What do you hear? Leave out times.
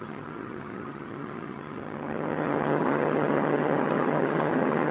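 Airliner cabin noise in flight aboard an Airbus A319: a steady rush of engine and airflow noise.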